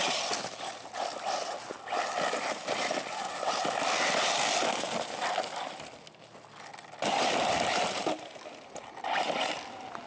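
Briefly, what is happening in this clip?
Arrma Typhon 6s 1/8-scale electric RC buggy driving hard over dirt, gravel and dry leaves. Its tires give a gritty, crackling rush that comes in several surges as it speeds up and slows.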